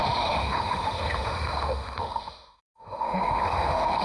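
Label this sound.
water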